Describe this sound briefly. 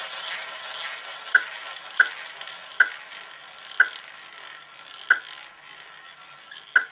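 Roulette ball spun round the wheel's track, a continuous rolling whir that slowly fades as the ball loses speed. Sharp ticks come over it at lengthening gaps as the ball slows.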